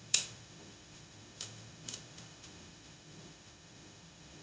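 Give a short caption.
Short, sharp clicks and snaps of the plastic housing frame of a Chinese iPhone 5S clone being pried off the phone with metal tweezers, about five of them, unevenly spaced.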